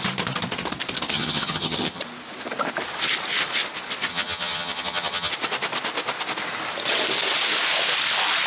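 Rapid, even scrubbing strokes, about ten a second, of a hand brush on a wet, soapy plush toy, pausing briefly about one and a half seconds in. Near the end a stream of water gushes over the toy for about two seconds.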